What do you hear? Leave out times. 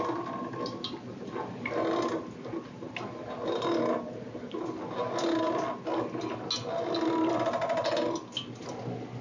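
Hand-cranked Victorio food strainer being turned, its auger forcing cooked green tomato pulp through the screen.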